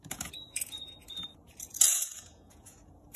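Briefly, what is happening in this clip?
Dry kibble poured from a metal measuring scoop into a stainless steel bowl: a series of clattering rattles and clinks.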